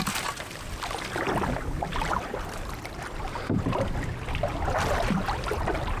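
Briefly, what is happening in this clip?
Canoe paddling: the paddle dipping and splashing through the water in strokes, with drips and a few light knocks.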